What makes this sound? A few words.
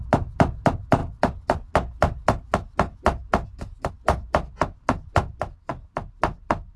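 frame drum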